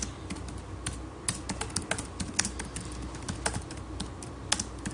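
Typing on a computer keyboard: irregular clicking keystrokes, a few each second, over a faint low hum.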